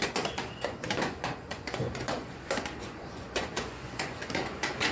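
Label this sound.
tapping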